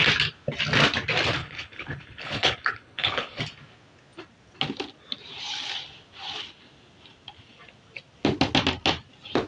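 Small plastic toys being set down and moved about on a tabletop: light clicks, knocks and scrapes, with a quick run of sharp clicks near the end.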